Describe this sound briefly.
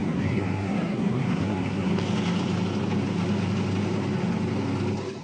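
Electric seed-treating drum switching on a moment in: a steady motor hum with sesame seeds rustling and tumbling inside the rotating stainless steel drum as they are coated with seed-treatment liquid.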